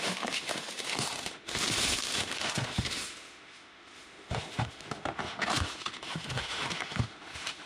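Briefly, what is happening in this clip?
Cardboard trading-card box for 2019 Absolute Football being handled and pulled open, with rustling and crackling.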